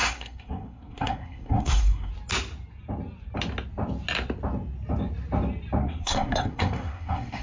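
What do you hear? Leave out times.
Hand hammer blows driving a wooden handle into a hot steel socket on a pipe anvil.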